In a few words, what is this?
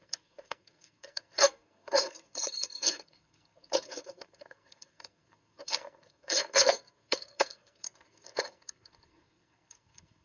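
metal clanking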